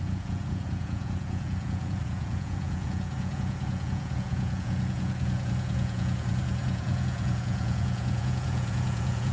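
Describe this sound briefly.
A 1941 Plymouth pickup's engine, fitted with twin carburetors, idling steadily with no revving.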